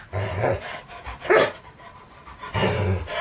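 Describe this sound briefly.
Pet vocalisations.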